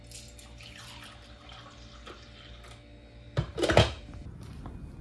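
Coffee poured from a glass drip-coffee-maker carafe into a mug, a splashing stream for about two and a half seconds. About three and a half seconds in comes a clunk and clatter as the glass carafe is set back on the coffee maker.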